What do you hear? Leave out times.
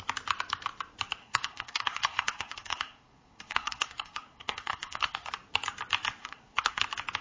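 Typing on a DIERYA DK63 mechanical keyboard with red linear switches: a dense, steady run of keystrokes with a few short pauses.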